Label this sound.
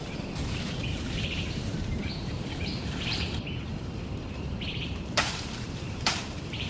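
palm frond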